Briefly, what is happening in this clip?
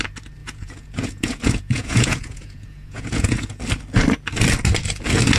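Plastic dozer track frame being pushed back and forth over a loose rounded-link roller chain, clicking and rattling as it catches and jumps on the links instead of sliding.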